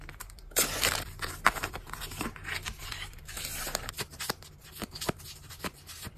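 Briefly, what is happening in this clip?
Clear plastic cellophane wrap and bags crinkling and rustling as they are handled and packed into a cardboard box.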